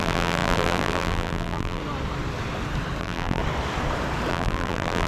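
Surf washing onto a sandy beach, mixed with wind buffeting the microphone, with a brief thump near the end.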